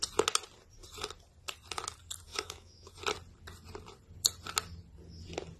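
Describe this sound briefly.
A person chewing and biting a crunchy snack.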